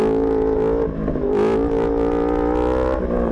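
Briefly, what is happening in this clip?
Yamaha R1 sport bike's inline-four engine under way: the revs fall away, hold steady.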